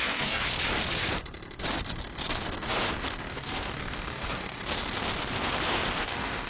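Wind buffeting the microphone on a moving camera, over the running engine of an IŽ-56, a single-cylinder two-stroke motorcycle. The rush is loudest at first and eases a little over a second in.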